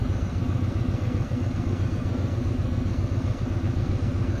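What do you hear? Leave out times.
Kawasaki VN2000 (Vulcan 2000) big V-twin motorcycle engine running steadily while riding.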